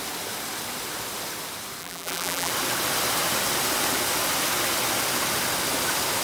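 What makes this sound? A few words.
stream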